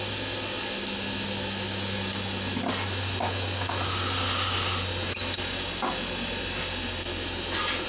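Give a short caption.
Scattered small clicks and taps as gloved fingers and a plastic pry tool work the flex-cable connectors on a smartphone's mainboard, over a steady low hum.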